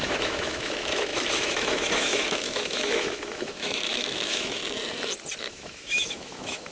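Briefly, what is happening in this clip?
Blokart land yacht rolling over firm beach sand.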